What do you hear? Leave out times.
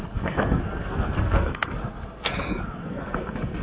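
Wind rushing over the microphone and mountain-bike tyres rumbling over a dirt singletrack, with frequent knocks and rattles as the bike rolls over bumps, roots and rocks.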